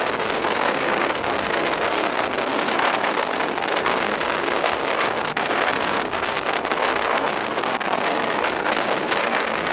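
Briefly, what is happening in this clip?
Motorboat running at speed.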